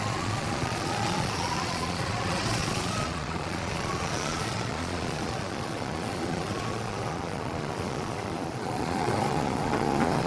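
Go-kart engines running in a steady mechanical drone, with slow rises in pitch as they rev. It gets a little louder near the end.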